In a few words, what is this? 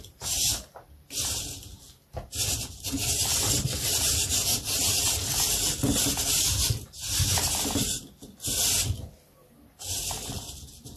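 servo motor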